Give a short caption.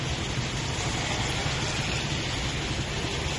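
Steady rushing noise of a flooded river running high and fast, with wind buffeting the microphone in a low, unsteady rumble.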